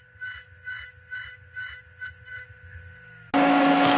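CNC mill cutting slots with a long 1/8-inch flat end mill under flood coolant, chattering in even pulses about two a second: the chatter of an end mill that sticks out too far. About three and a half seconds in it gives way abruptly to a louder, steady machine hum with a low tone.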